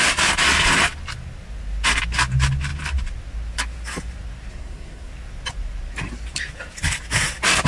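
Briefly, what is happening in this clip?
Loose plastic Lego pieces clicking and rattling as they are handled and sorted.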